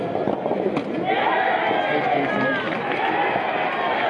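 Sharp pops of a soft tennis racket striking the soft rubber ball, a serve and a return in the first second, followed by loud shouting voices of players and supporters.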